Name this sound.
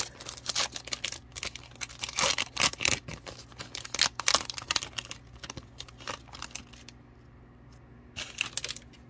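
card pack wrapper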